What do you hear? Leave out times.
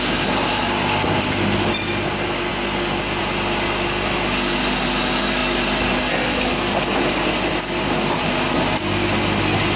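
Automatic rotary-table assembly and riveting machine running: a steady, dense mechanical noise with a low hum and scattered faint clicks.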